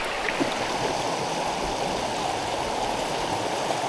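River water rushing over a shallow, rocky riffle: a steady, even rush of current.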